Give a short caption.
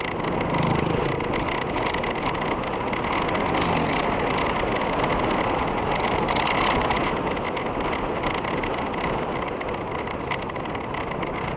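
Steady rushing noise of wind and road on a camera mounted to a moving mountain bike.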